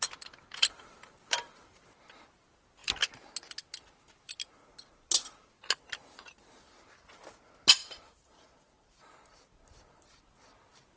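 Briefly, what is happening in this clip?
Spanner working on the metal hydraulic return coupling and fittings of a Case 4230 tractor as the coupling is taken off: scattered sharp metallic clicks and clinks in small clusters.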